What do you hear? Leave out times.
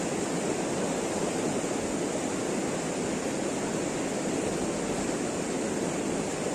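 Fast-flowing mountain river rushing steadily over rocks.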